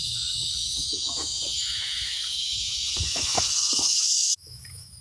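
Steady high-pitched drone of insects in the riverside trees, with a few faint knocks underneath; it cuts off abruptly about four seconds in.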